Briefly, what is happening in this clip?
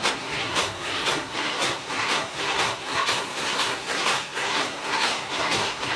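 Norfolk and Western Class J No. 611, a 4-8-4 steam locomotive, working slowly under power.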